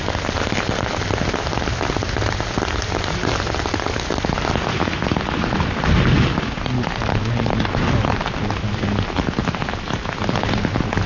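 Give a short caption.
Heavy rain pouring down: an even hiss with many sharp, close drop hits.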